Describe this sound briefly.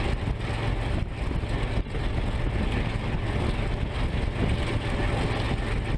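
EMD 567 twelve-cylinder diesel engine of an NZR Da-class locomotive running steadily under power as the locomotive travels, a deep, unbroken engine drone mixed with running noise.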